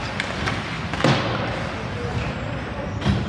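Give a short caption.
Ice hockey play.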